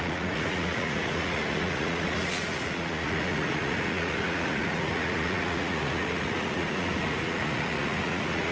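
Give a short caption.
CNC router spindle milling ABS sheet on a flatbed cutting table: a steady high whine over a rushing machine noise.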